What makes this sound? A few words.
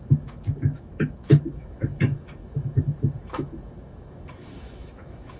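clicks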